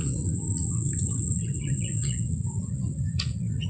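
Outdoor pond-side ambience: a steady high-pitched insect trill runs throughout, with scattered short bird chirps and a low steady rumble underneath. A single sharp tick comes about three and a half seconds in.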